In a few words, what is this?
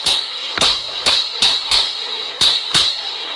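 gunshot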